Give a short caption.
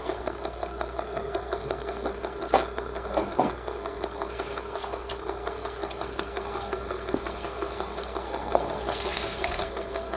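Small electric motor of a rotating display turntable running, a steady hum with a fast, regular ticking pulse.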